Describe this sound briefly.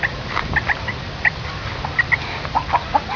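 Chickens clucking.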